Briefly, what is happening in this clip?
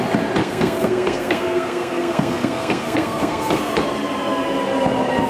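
Seibu 6000-series electric train rolling past close by as it slows to a stop. Its wheels clack irregularly over the rail joints, and a whine slowly falls in pitch as it brakes.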